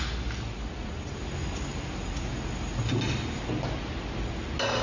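A portable butane gas stove being lit: a sharp click from the ignition knob at the start as the burner catches. Just before the end comes a louder metal clank as a wok is set down on the burner grate.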